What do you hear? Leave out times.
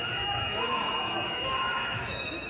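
Crowd chatter in a school gymnasium: many overlapping voices, echoing in the hall, with no single speaker standing out.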